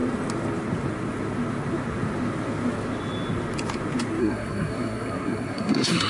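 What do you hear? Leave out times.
Street traffic: cars passing one after another, each swelling and fading.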